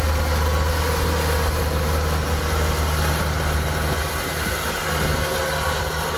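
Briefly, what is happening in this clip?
Kubota tracked rice combine harvester running while harvesting, its diesel engine a steady low drone.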